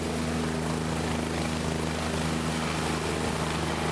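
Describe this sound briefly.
OH-58D Kiowa Warrior helicopter hovering low and turning in place, its four-bladed main rotor and turbine running at a steady pitch.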